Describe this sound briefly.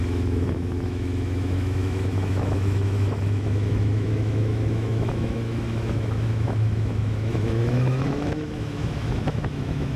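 Honda CBR600F inline-four motorcycle engine running at steady road revs.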